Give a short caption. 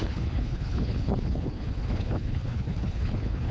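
Wind buffeting the microphone of a camera on a mountain bike running downhill, a steady low rumble. The bike knocks and rattles now and then over rough trail.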